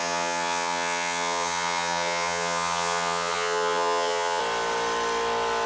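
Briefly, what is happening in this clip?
Supercharged engine of a Holden panel van held at high revs in a smoking burnout, its rear tyres spinning.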